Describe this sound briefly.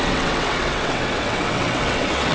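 Ford Everest 4WD climbing through soft sand.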